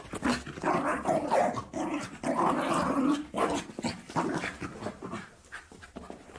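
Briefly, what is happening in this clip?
Dogs barking in repeated runs of short barks.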